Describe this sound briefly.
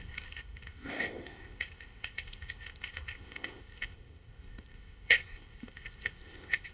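Lock picking a mortise cylinder: a steel hook pick and tension wrench clicking and scraping against the pins in the keyway.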